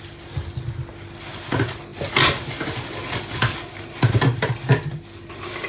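Apple pieces being put into an electric juicer's feed chute: light knocking and clatter from handling, with one sharp, loud knock about two and a half seconds in.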